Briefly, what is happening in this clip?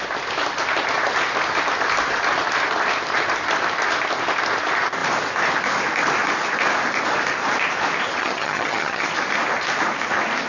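Audience applauding.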